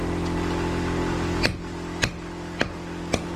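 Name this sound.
hammer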